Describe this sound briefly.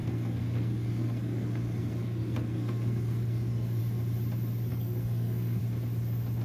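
Diesel locomotive running steadily at speed, its engine a constant low drone.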